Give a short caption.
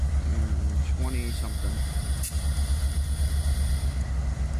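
Low, steady rumble of Canadian Pacific EMD diesel-electric locomotives idling in the yard.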